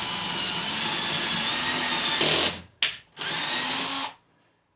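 Cordless drill boring a pilot hole through drywall into the centre of a wooden wall stud. It runs steadily for about two and a half seconds and stops, gives one very short burst, then runs again for about a second before stopping.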